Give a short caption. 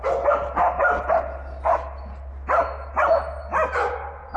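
Hunting dogs barking repeatedly at a wild boar, baying it.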